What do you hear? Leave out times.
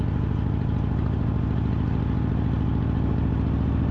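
Motorcycle engine running steadily at low speed while the bike is ridden slowly on a gravel road, heard from a camera mounted on the bike.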